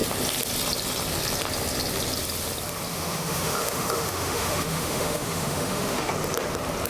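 Potato sticks frying in hot oil in a kadai: a steady sizzle with dense small crackles.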